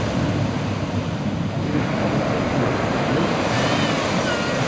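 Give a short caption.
Ocean surf washing onto the beach, a steady rush of noise, with wind buffeting the microphone.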